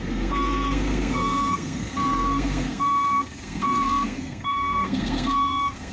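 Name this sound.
reversing alarm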